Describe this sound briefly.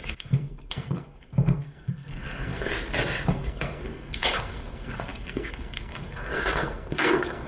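Tableware clinking and tapping while people eat: spoons and chopsticks knocking against bowls and plates in irregular, scattered clicks.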